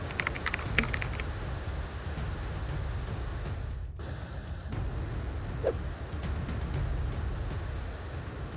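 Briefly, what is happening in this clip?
Chollima-1 rocket engines firing at launch: a steady, deep rushing rumble.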